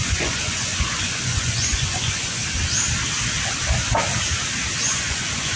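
Steady high outdoor hiss with a faint short rising chirp repeating about once a second, and a single sharp click about four seconds in.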